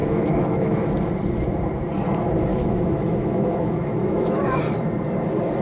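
Steady low rumble of distant engines, an urban outdoor background of traffic and aircraft.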